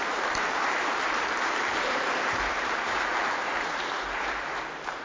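An audience applauding, a steady, loud clapping that dies away near the end.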